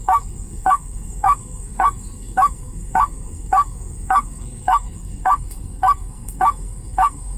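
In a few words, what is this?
bird call lure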